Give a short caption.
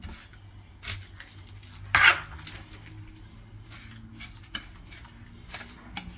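A chef's knife cutting raw meat off the bone and into chunks: irregular taps and scrapes of the blade against a plastic cutting board, with a steady low hum underneath.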